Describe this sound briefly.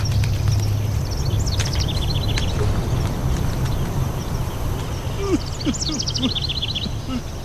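Outdoor park ambience: a steady low rumble.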